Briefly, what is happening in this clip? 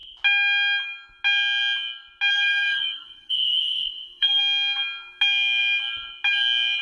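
Two System Sensor fire alarm horns, an SS-24 MASS and a P1224 SpectrAlert Classic set on its electromechanical code 3 tone, sounding together with the fire alarm system in alarm after its pull station was pulled.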